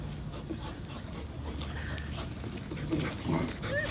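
A dog vocalising excitedly: a few low grunts from about three seconds in, then a short rising whine-like yelp at the very end.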